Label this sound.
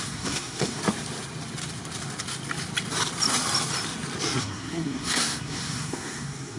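dry leaves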